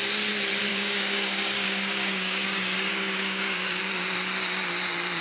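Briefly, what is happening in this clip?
Turbocharged diesel pickup truck at full throttle dragging a weight-transfer pulling sled. Its engine note is steady and sinks slowly in pitch as the sled's load builds.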